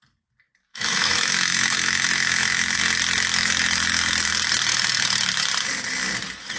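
Dexter cordless impact driver hammering a long screw into a timber beam. It starts about half a second in, runs steadily for about five seconds, then eases off and stops near the end as the screw is driven home.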